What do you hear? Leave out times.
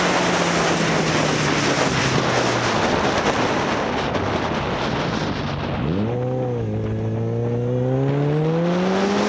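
Motorcycle engine under way with heavy wind noise on the microphone.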